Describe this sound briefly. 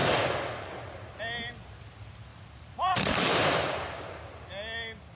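Honor guard firing a three-volley rifle salute.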